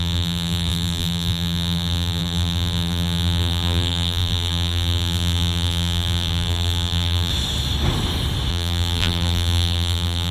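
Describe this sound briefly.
Narrow-gauge K-28 steam locomotive No. 473 rolling slowly past, with a steady high hiss of steam over a low rumble of the running gear.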